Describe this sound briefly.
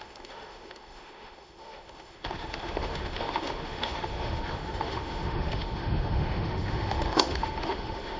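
Mountain bike ridden along a dirt trail, heard through a GoPro: a rough rumbling and rattling with scattered sharp knocks.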